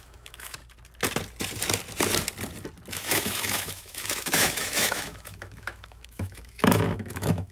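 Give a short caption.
Handling noise: rustling and scraping in irregular bursts as the phone is moved against nearby surfaces.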